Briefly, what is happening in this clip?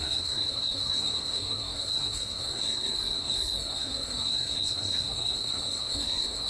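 A chorus of crickets singing: a steady, unbroken high-pitched trill.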